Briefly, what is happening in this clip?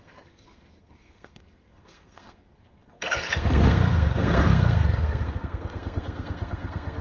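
A sharp click.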